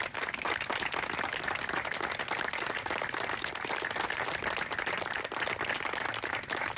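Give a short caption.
A small crowd applauding.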